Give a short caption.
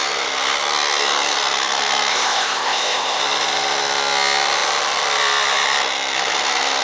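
Small electric drive motor and gears of a 1:20-scale Double E RC road roller whining steadily as the toy drives slowly across dirt, the pitch wavering slightly as it moves.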